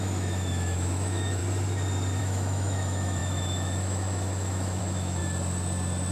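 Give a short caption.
Caterpillar D6D crawler bulldozer's diesel engine running steadily under load while it pushes soil, with a high whine that rises and falls.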